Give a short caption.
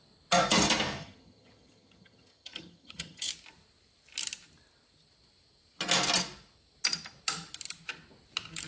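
Hand socket ratchet clicking in short runs, with knocks of metal tools on metal, as nuts and bolts on a tractor alternator are undone. The clicking comes in bursts with quiet pauses between them.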